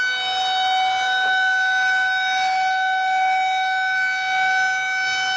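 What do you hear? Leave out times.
Federal Signal 2001-SRNB rotating outdoor warning siren sounding a steady, unwavering alert tone at full speed during its monthly test. Its loudness swells and dips slightly as the horn turns toward and away from the listener.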